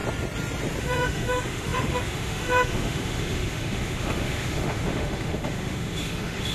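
Vehicle horns tooting a quick string of short beeps, starting about half a second in, over the steady low rumble of dense motorbike and car traffic.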